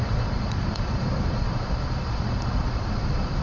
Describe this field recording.
Crackles from a very small fire that I found abandoned and revived for a little bit. Also traffic sound from a nearby bridge and a passing airliner.